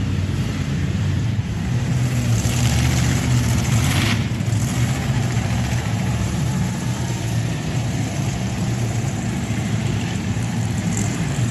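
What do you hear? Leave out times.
Monster truck engine running loud, revving up in several surges as the truck drives around the dirt track.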